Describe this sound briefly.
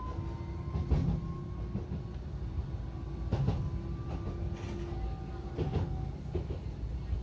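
Tokyu Setagaya Line 300 series tram running, heard from inside the car: a thin traction-motor whine slowly rising in pitch over a steady rumble, with scattered sharp clacks from the wheels on the rails.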